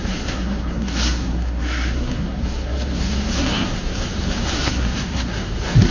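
A steady low mechanical hum with scattered light taps and clicks, and a single sharper knock near the end.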